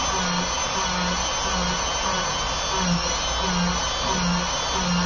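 Craftsman rotary tool spinning a small sanding drum against EVA foam to bevel its edge: a steady high whine whose pitch wavers slightly as it bears on the foam, with a soft low pulse about one and a half times a second.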